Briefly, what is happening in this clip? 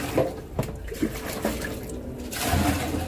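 Water splashing in repeated pours as a dog is rinsed during a bath.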